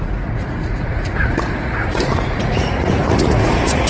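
Tennis rally on a hard court: one sharp pop of a racket striking the ball about two seconds in, with a few fainter knocks around it.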